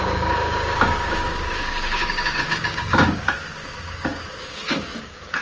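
Light metal clicks and scrapes of a tool working the bearing retaining clip inside a dirt bike wheel hub, a handful of sharp ticks spread over the last few seconds. A steady low hum runs underneath and stops about halfway through.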